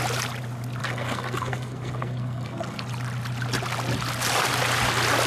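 A hooked steelhead thrashing and splashing at the water's surface, then water sloshing as it is scooped into a landing net near the end, over a steady low hum.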